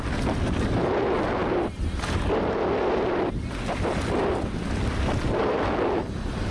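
Wind rushing over a helmet-mounted camera's microphone at downhill racing speed, with the rumble and rattle of a mountain bike riding over a rocky gravel trail.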